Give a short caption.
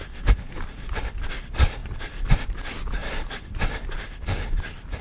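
Dense, irregular crackling and clicking.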